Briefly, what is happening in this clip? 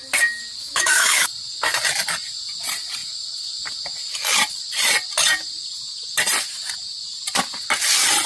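Steel bricklaying trowel scraping and clinking on bricks and wet mortar in short irregular strokes as bricks are laid.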